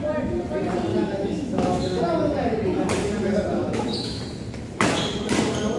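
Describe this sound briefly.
Badminton rally: a few sharp racket strikes on the shuttlecock over indistinct chatter in a large hall.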